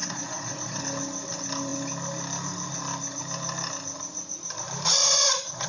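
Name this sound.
electric drill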